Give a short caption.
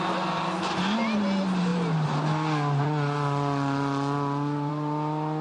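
Rally car engine at full stage pace.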